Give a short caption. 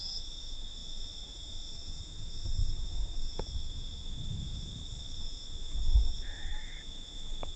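Night chorus of crickets: a steady, high-pitched trilling at several pitches at once, with a few short, louder calls standing out from it now and then.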